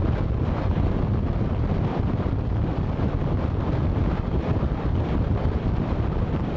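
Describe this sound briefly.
Wind buffeting the microphone of a GoPro carried on a moving vehicle at road speed, mixed with steady road and tyre noise.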